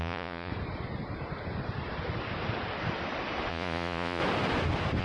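Small surf washing on a sandy beach, a steady rush that swells louder about three and a half to four and a half seconds in, with wind buffeting the microphone in low thumps.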